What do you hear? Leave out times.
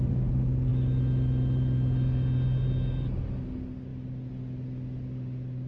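Light aircraft's piston engine and propeller heard from inside the cabin, a loud steady drone at takeoff power.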